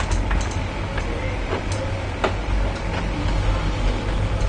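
Scattered light clicks and ticks from small tools and a circuit board being handled on a workbench, with one sharper click near the end, over a low steady hum.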